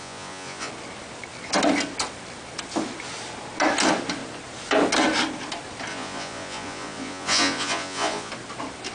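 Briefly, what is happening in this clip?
Copper ground wire being fitted to the back of a steel electrical box by hand: irregular metal clicks, taps and short scrapes.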